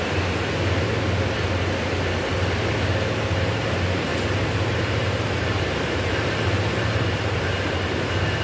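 NJ Transit commuter train at a station platform: a steady, loud low hum and rumble of rail equipment, without a break.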